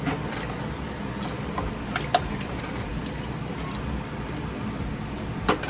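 Wooden spoon stirring rice, chicken and water in an aluminium pressure-cooker pot: liquid swishing, with scattered light knocks of the spoon against the pot and a quick cluster of knocks near the end.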